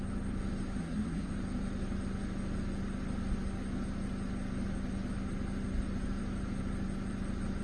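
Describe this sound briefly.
Night insects chirping in a steady, evenly pulsing rhythm over a constant low hum.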